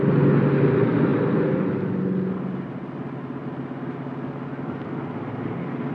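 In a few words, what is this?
car engine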